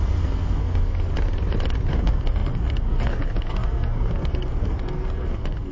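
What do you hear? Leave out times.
Maruti Gypsy 4x4 driving slowly off a steel bridge and onto a rocky dirt track: a steady low engine and road rumble.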